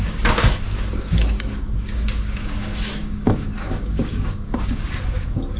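Kitchen knife cutting conch meat on a marble cutting board: irregular clicks and knocks of the blade on the stone, over a steady low hum.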